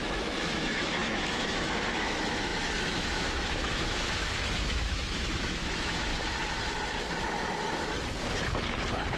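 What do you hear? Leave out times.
Riding noise of a Greyp G6.3 electric mountain bike on a trail: tyres rolling over the ground with a continuous low rumble and rattle, easing off briefly a few times.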